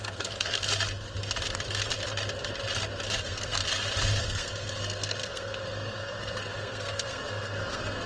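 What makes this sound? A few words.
wind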